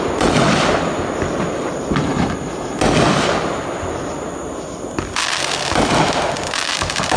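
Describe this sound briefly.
Consumer aerial fireworks going off one after another: many sharp bangs and pops.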